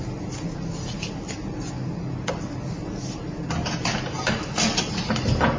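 Light clicks and taps of plastic-handled kitchen utensils knocking against a stainless steel wire utensil holder as they are hung on it and lifted off. The clicks are scattered at first and come more often from about two-thirds of the way through.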